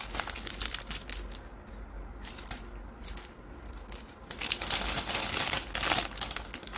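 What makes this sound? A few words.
plastic wrapper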